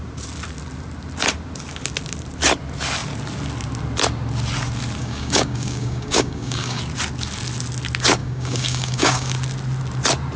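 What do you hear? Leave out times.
Clay-heavy butter slime being stretched and pressed by hand, giving a fine sizzling crackle.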